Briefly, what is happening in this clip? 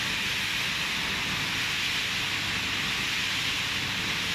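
Hard-plastic washing line running: a steady, loud machine hiss of motors, conveyors and washing units, with a low hum underneath.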